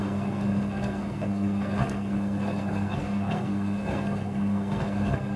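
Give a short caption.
Midea front-loading washing machine running.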